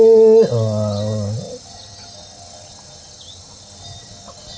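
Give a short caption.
Water buffalo lowing.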